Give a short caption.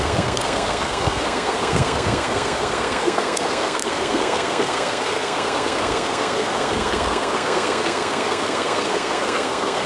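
Small woodland creek running steadily over rocks and fallen branches.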